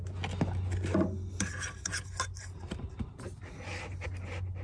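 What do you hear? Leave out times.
Hands handling and fitting a length of white CPVC plastic pipe.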